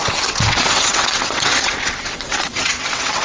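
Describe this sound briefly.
Takeout food being plated by hand: a metal spatula scrapes and taps against a paper takeout tray as loaded tots are slid onto a plate.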